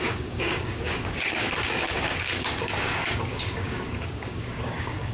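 Plastic snack bag of cheese puffs crinkling as a hand reaches into it: a run of quick crackles, busiest in the middle, then fading out.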